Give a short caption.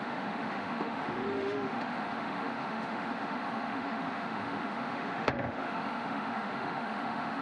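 Steady hum and hiss of the space station cabin's ventilation fans and equipment, with a thin steady whine, in a closed module.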